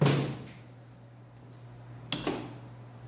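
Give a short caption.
Three sharp knocks of containers and utensils being picked up and set down on a stainless steel counter, the first the loudest with a short ringing tail, over a steady low hum.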